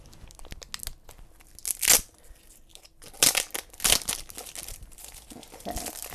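Cellophane wrapping being torn and crinkled off a deck of cards, an irregular run of crackling with louder rips about two, three and a half and four seconds in.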